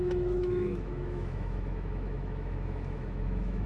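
BMW E46 M3's S54 straight-six engine running steadily at low revs, heard from inside the car. A single steady tone sounds for about a second and a half near the start.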